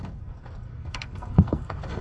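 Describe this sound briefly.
Hand tools working on the master cylinder's mounting nuts: scattered metal clicks and taps from a socket wrench and extension, with several louder clanks, over a steady low hum.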